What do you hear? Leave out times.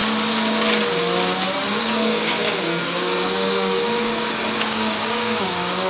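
Upright vacuum cleaner running on carpet, its motor note rising and falling with each push and pull stroke. Short bursts of crackling and rattling come as lint and small crunchy debris are sucked up.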